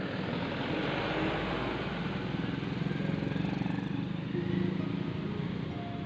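Small motorcycle and scooter engines running as they ride past close by on a wet road, with the hiss of tyres on wet asphalt.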